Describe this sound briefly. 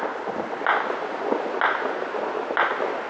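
Distant New Year's fireworks and firecrackers crackling and popping without pause.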